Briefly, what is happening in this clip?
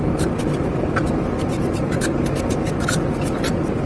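Metal putty knife scraping and spreading wall putty on a wall and across a flat trowel, with many small ticks of the blade. All of it sits over a steady, low rumbling background noise.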